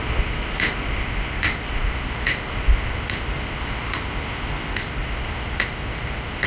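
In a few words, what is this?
finger snap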